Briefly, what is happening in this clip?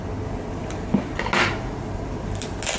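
Pet nail clippers snipping a cat's claws: a few short, sharp clicks.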